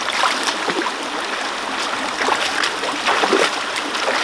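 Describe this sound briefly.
Shallow stream running over rocks, a steady rushing.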